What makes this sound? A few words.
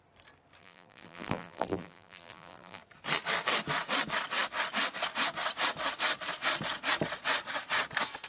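bucksaw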